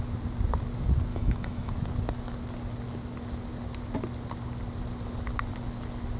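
Rain falling, scattered drops ticking, over a low rumble of wind on the microphone; one sharper click about five seconds in.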